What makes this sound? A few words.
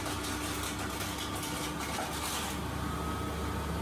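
washing machine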